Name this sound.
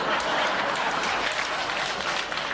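audience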